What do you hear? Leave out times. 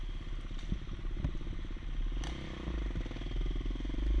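Dirt bike engine running on a wooded trail ride.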